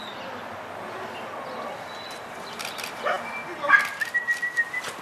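A young puppy yipping and whining, starting about halfway through: a few sharp yips and two held high whines of about a second each.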